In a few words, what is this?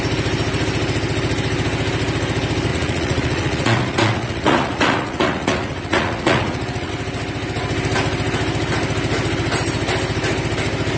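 hammer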